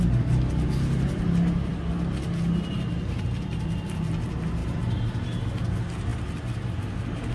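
Steady low background rumble, with faint brief chirps about two and a half and four and a half seconds in.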